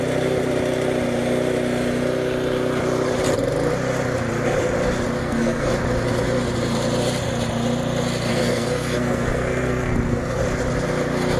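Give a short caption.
Viking mulching lawn mower's Briggs & Stratton Classic single-cylinder four-stroke engine running steadily while the mower is pushed through grass.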